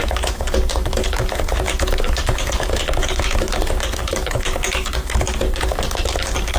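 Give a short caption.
Fast continuous typing on an unmodified HHKB Professional 2 with stock 45 g Topre electrostatic capacitive switches and blank PBT keycaps, on a cloth desk mat.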